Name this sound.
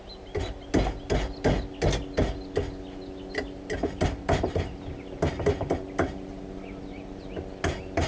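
hammer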